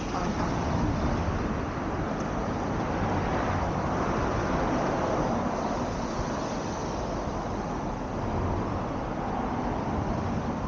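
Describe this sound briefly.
Road traffic: several cars passing one after another, each swelling and fading over a continuous noisy wash.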